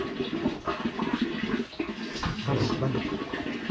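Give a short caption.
Water running steadily, with faint voices in the background.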